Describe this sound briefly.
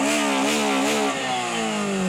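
Car engine revving: its pitch wavers quickly up and down as the throttle is worked.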